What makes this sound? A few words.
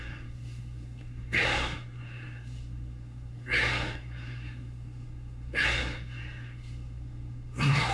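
breathing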